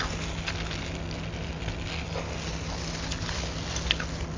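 Eating sounds: scattered small crunches and chewing as two people bite into crispy fried chicken. A steady low hum runs underneath.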